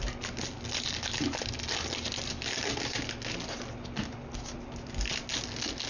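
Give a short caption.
Bowman Chrome trading-card pack wrappers crinkling as packs are torn open and the cards handled: irregular crackling with a few sharp clicks.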